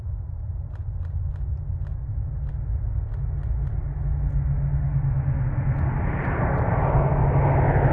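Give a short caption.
Airbus A400M Atlas's four turboprop engines at take-off power, with a deep, steady propeller drone.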